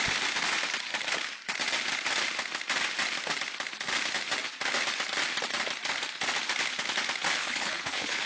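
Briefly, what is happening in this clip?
Ground fireworks going off on a street: a loud, dense crackling of many small pops in rapid succession that hardly lets up, with a few brief dips.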